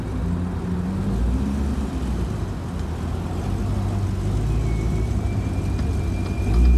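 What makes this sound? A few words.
car engine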